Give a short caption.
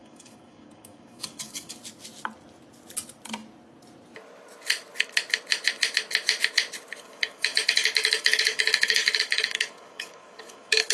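Chef's knife slicing onion and red bell pepper on a wooden butcher-block cutting board: runs of quick, sharp knife taps on the board.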